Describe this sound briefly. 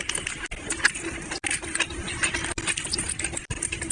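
Close-up eating by hand: fingers squishing and mixing rice and curry, with chewing and lip smacks as a run of small, irregular wet clicks. A faint steady hum runs underneath.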